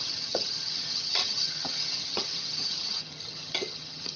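Beef keema sizzling in a metal pot while a spatula stirs it, scraping and knocking against the pot in about six sharp clicks, the loudest about one and a half seconds in. The sizzling softens a little about three seconds in.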